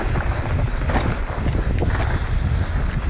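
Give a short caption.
Mountain bike descending a dirt trail at speed: wind buffeting the camera microphone over the rumble of knobby tyres, with scattered knocks and rattles from the bike over bumps.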